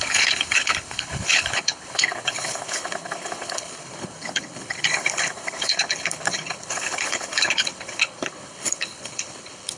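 Wooden sticks and carved wooden tools clicking and knocking against one another as they are picked through by hand, in scattered bursts that thin out near the end.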